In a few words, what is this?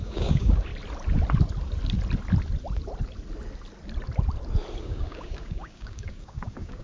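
water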